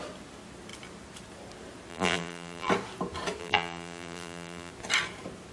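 Silicone spatula scraping scrambled egg out of a frying pan and onto a plastic serving plate: a handful of short scrapes and light knocks, clustered about one and a half to three and a half seconds in and twice more near the end.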